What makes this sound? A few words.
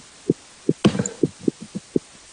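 voice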